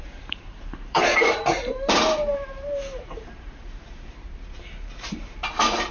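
A person coughing: two loud coughs about a second apart, the second trailing into a brief sound of voice, then a fainter cough near the end.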